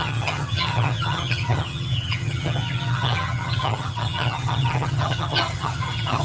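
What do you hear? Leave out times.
A pen of chickens and guinea fowl calling and clucking, with many short calls overlapping.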